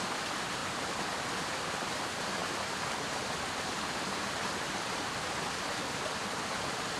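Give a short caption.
Mountain stream rushing steadily over rocks.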